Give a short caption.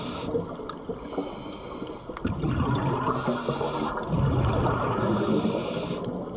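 Scuba diver breathing through a regulator underwater: a short hiss on each inhale.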